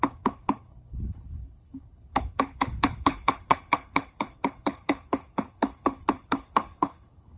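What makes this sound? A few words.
angle grinder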